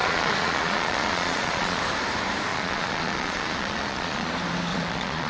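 Steady highway traffic noise with a low, steady hum underneath.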